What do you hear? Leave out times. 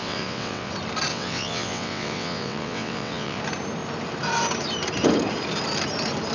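Heavy diesel earth-moving machinery, an excavator and a drilling rig, running steadily.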